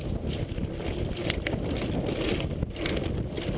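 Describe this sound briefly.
Pivot mountain bike riding fast down a dirt singletrack, heard through a GoPro: wind buffeting the microphone over the rumble of knobby tyres on dirt, with sharp knocks and rattles from the bike over bumps.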